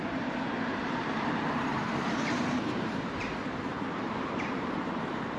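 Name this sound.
traffic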